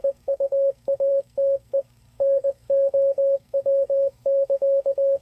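Morse code played by an online Morse code translator as a single steady mid-pitched beep tone, keyed in short dots and long dashes, spelling out the message "Evacuate now!". The beeping stops shortly before the end.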